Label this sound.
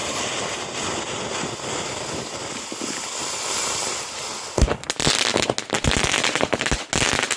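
firework cake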